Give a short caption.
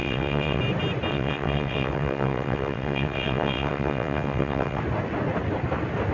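Steady, loud wind rush on the microphone with vehicle and road noise from riding along at speed.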